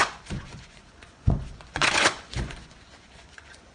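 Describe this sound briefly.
Spellcasters tarot deck being shuffled by hand: cards sliding and slapping together in short, irregular bursts.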